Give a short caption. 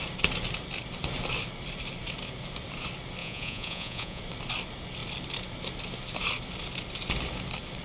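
Scissors cutting around a paper sticker: a run of quiet, irregular snips with light paper rustling.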